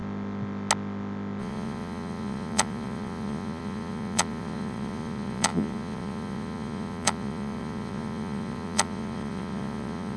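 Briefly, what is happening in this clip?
Computer mouse button clicks.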